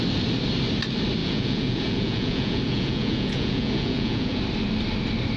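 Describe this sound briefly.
Cab noise of an ST45 diesel locomotive slowing under braking from about 75 km/h towards a stop: a steady low rumble of engine and wheels on rail.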